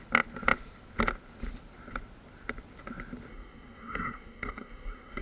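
Footsteps on rubble and gravel, irregular at about two a second, with small knocks and rattles of carried gear.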